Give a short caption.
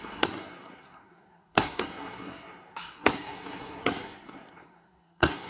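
A 19-shot, 20 mm tube consumer firework cake (BOST C2-B143 'Blue Jewel') firing.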